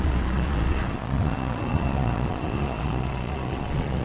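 Steady airport ramp noise from a parked Airbus A320 and its ground equipment: a constant high-pitched whine over a rumble, with the deepest rumble easing about a second in.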